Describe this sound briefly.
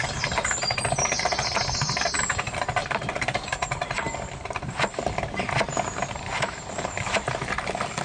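Hand-cranked metal meat grinder being turned, pushing meat through with a continuous mechanical rattle, mixed with a knife chopping potatoes on a wooden cutting board.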